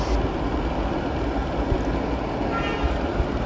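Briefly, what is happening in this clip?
A chef's knife slicing a potato on a plastic chopping board, over a steady low rumble of background noise.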